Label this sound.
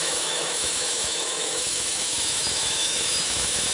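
cut-off saw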